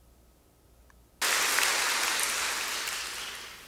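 Audience applause that starts suddenly about one and a half seconds in and slowly dies away, coming from a video clip played through the room's loudspeakers.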